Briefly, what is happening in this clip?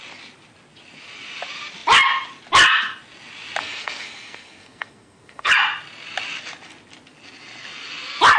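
Yorkshire terrier barking at a toy.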